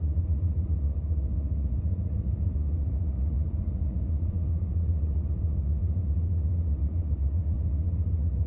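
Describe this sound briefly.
Steady low rumble aboard the tanker Algoma Dartmouth under way in open sea, with the ship's engine and machinery running under wind and water noise.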